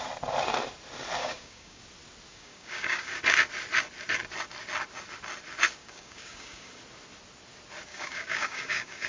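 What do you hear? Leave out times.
Steel dip pen nib, a Hunt 22, scratching across paper while writing cursive: three runs of quick scratchy strokes with short pauses between them as the pen lifts.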